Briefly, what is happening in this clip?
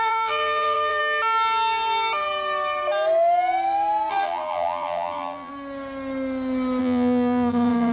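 Fire engine sirens sounding in greeting.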